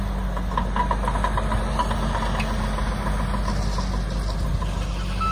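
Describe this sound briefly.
Caterpillar crawler dozer's diesel engine running steadily, with occasional metal knocks and clanks.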